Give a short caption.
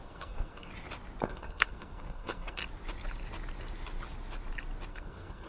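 Close-miked chewing of a mouthful of Subway tuna sub on soft, untoasted Italian white bread, with many small mouth clicks and crunches scattered throughout.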